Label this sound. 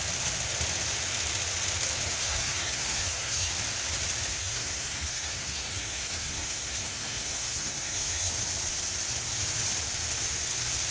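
background noise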